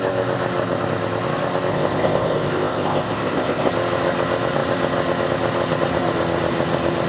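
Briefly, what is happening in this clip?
Engine of a vintage tracked snow vehicle running steadily as it drives over snow.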